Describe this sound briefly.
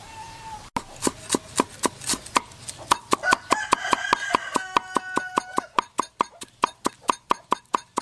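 Knife work on a wooden chopping block, small cuts and knocks with chickens clucking in the background.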